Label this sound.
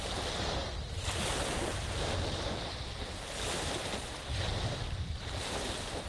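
waves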